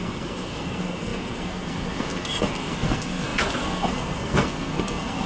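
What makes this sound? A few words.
room hum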